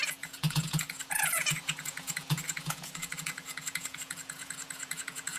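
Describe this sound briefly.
A drawknife shaving a hickory axe handle, its blade scraping along the wood in repeated pulled strokes, with a few dull knocks.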